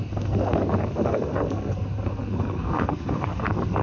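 Wind buffeting the microphone over a steady low hum, with a few sharp clicks near the end.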